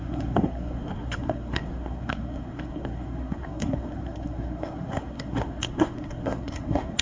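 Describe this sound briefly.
Close-miked eating of chicken rice porridge.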